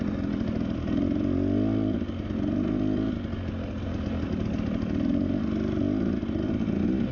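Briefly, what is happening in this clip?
Husqvarna dirt bike engine running under load, the revs rising and falling again and again as the throttle is opened and closed.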